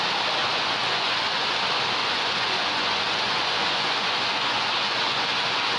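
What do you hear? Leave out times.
Steady rain falling on leaves and waterlogged ground, an even hiss that holds the same level throughout.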